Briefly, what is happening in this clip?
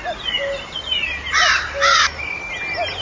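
Several birds calling and chirping.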